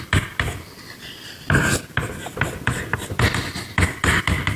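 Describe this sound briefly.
Chalk writing on a blackboard.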